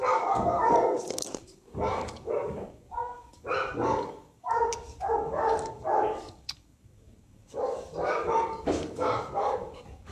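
Dog barking repeatedly, short barks about every half second, with a pause of about a second a little past the middle before the barking resumes.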